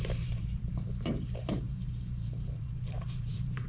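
Mouth sounds of a man drinking from a can of energy drink and tasting it: a couple of sharp mouth clicks about a second in, with a few fainter smacks, over a steady low hum.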